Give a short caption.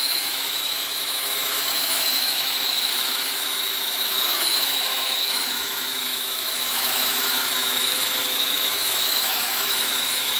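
Round-head wall sander with a vacuum dust hose running steadily, with a high whine, its pad ground against a concrete wall to strip a layer of old wallpaper glue.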